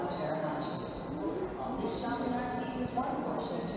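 Voices of passers-by talking in a covered shopping arcade, with footsteps on the tiled floor.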